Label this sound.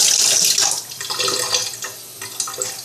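water tap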